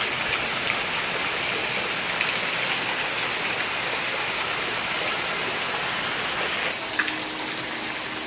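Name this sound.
rain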